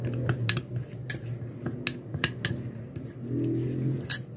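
Metal spoon clinking and scraping against a textured glass bowl while stirring ground spices, a run of irregular light clinks several times a second with one louder clink near the end, over a low steady hum.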